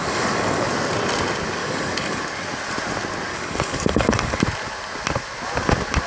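Electric dirt bike ridden over a packed-dirt track, heard from a rider-mounted camera: a steady hiss of wind and tyres without engine noise. About halfway through comes a cluster of sharp knocks and rattles, then a few more a second or two later, as the bike goes over bumps.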